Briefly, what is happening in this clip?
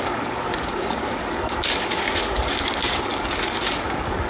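Clear plastic zip bags crinkling and rustling as hands handle the small packets of diamond painting tools.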